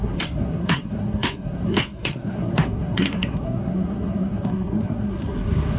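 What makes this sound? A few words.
hammer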